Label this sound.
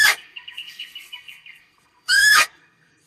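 elk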